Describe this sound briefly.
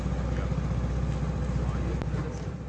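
A motor vehicle engine running steadily at idle, a low even rumble.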